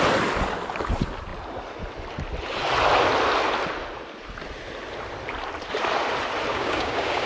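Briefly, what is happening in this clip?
Small sea waves breaking and washing up a sand-and-gravel beach.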